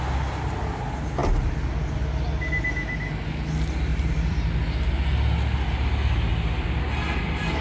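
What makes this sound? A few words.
car door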